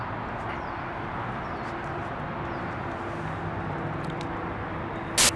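Steady outdoor background noise with a faint low hum, a few faint high chirps, and one short sharp knock about five seconds in.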